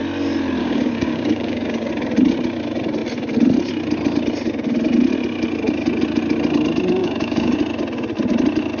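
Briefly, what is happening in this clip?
Dirt bike engine running as the bike is ridden along a rocky single-track trail, its note rising and falling with the throttle.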